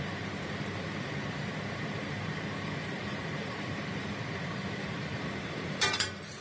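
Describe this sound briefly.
A few sharp clinks of a serving utensil against a plate and pan as stir-fried napa cabbage is dished out.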